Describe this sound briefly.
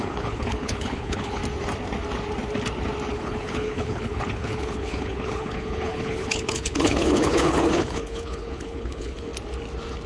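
Airport moving walkway in use, with a steady rumble and a faint hum.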